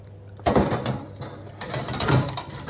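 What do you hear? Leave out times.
Light clicks.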